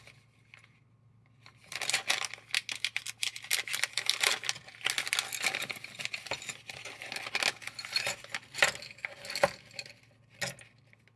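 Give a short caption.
Plastic pouch and crumpled paper towel crinkling and rustling as they are handled and unwrapped.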